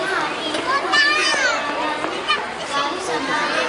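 Many children's voices talking and calling out at once, with a high-pitched shout about a second in.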